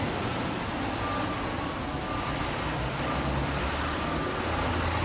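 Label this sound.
ambient noise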